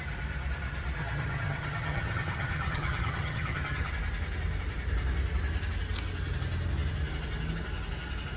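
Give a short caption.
Battery-powered Bachmann Spectrum 2-6-0 model steam locomotive running on garden track, heard as a steady low rumble from its Soundtraxx sound decoder's speaker and its wheels on the rails.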